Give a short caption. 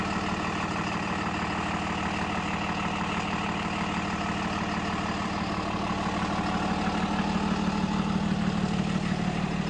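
A 2016 Freightliner M2 box truck's Cummins ISB 6.7 inline-six turbo diesel idling steadily.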